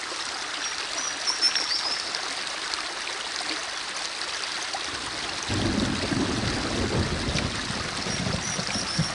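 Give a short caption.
Running stream water trickling and gurgling over stones.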